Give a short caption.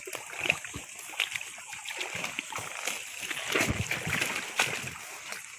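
Footsteps wading through a shallow, rocky stream in slippers, with water splashing and sloshing around the feet in an irregular run of steps.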